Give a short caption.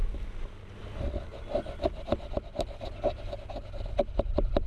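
Knife blade carving curls off a wax-impregnated wooden fire-starter stick, making feather sticks.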